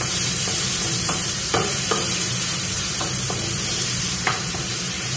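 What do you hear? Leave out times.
Eggs sizzling in hot oil in a frying pan, a steady hiss, with a few sharp clicks and taps of a utensil against the pan and bowl.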